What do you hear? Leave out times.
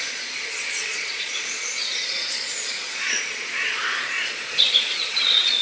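Forest ambience: many birds chirping and calling over a steady insect hiss.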